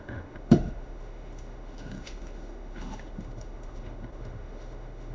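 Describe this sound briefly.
Kitchenware handling: dishes and utensils clinking and clattering in two busy clusters.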